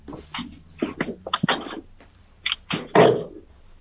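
Steel-tip darts striking a Winmau Blade 5 bristle dartboard: a handful of short knocks, the loudest about three seconds in.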